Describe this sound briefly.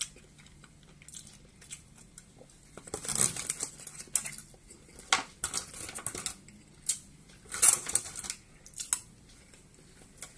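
Metal spoon scraping and clinking against a thin plastic tub as the last of the Olivier salad is scooped out, in several short bursts, with chewing between them.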